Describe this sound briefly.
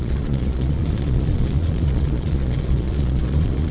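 Steady low road noise inside a moving car's cabin, its tyres running on a wet road, with rain hitting the windscreen.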